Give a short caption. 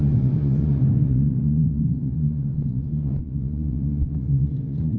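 Steady low rumble inside an Airbus A330-300 cabin in flight on approach: engine and airflow noise heard from a window seat over the wing.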